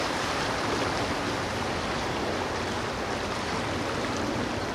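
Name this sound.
waves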